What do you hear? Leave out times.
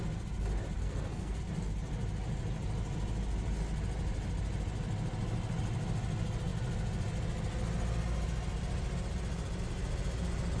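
Land Rover Series II engine and gearbox running while driving, heard from inside the cab.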